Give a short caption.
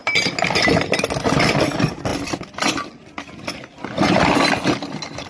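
Miniature steel and plastic toy kitchenware clattering and clinking as it is tipped out of a cardboard box, in three loud bouts.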